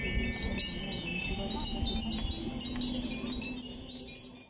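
Many Japanese glass furin wind chimes tinkling together, clusters of high ringing tones overlapping and ringing on. The sound fades out near the end and drops to silence.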